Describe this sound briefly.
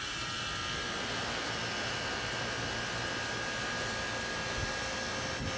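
2001 American Standard Allegiance 10 three-ton central air conditioner's outdoor unit starting up.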